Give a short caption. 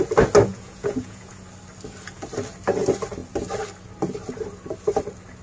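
Wooden spatula stirring and scraping eggs scrambling in oil in a non-stick kadhai, knocking against the pan.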